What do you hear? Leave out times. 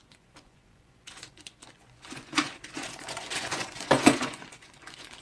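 A clear plastic bag of small assembly hardware being handled and crinkling, with the small metal parts inside clicking and rattling. A few separate clicks come first.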